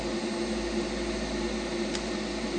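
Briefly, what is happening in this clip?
Electric motor from a motion-simulator gaming chair humming steadily as it pulls on the T-Rex jaw's strings.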